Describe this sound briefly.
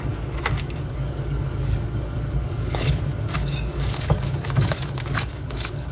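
Bearded dragon biting and chewing a fresh leafy green held out by hand.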